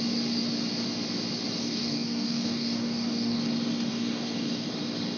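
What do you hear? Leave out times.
A steady low hum with a steady high hiss above it, unbroken throughout, with a few faint short high ticks here and there.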